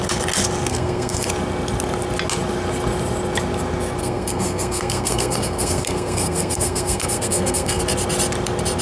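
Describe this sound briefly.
Pencil scratching and rubbing on a sheet of paper laid over a bass guitar's control cavity, tracing the cavity's edge to make a template.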